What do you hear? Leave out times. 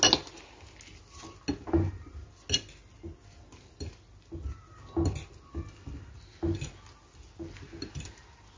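Metal fork clinking and tapping against a ceramic bowl while mixing tempeh strips with beaten egg and flour, in irregular taps and scrapes.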